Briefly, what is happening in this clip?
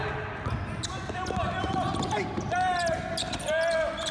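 Basketball practice on a hardwood gym court: balls bouncing, with short squeals of sneakers on the floor a few times, under players' voices calling out.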